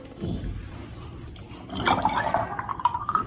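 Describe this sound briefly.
Iced milky coffee poured into a glass over ice cubes.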